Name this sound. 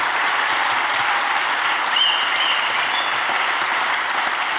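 audience applause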